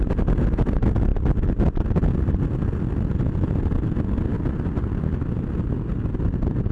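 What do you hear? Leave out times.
Motorcycle engine running steadily at highway speed, with rushing air noise.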